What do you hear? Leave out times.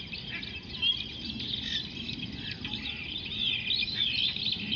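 Dense chorus of many birds chirping and calling together.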